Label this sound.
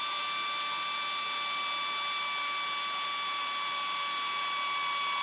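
pneumatic drill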